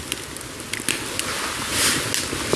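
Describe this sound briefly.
Small wood fire crackling in a titanium twig stove, with irregular sharp pops and snaps.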